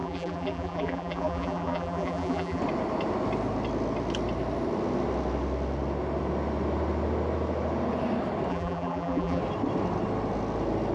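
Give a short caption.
Cab-interior drone of a Volvo semi-truck under way: diesel engine and road noise, steady, with the low engine rumble swelling and easing a few times.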